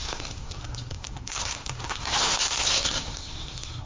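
Small plastic packets of diamond painting drills crinkling as they are handled close to the microphone, loudest about two and a half seconds in.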